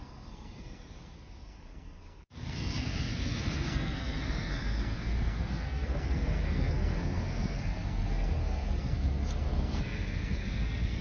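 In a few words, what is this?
wind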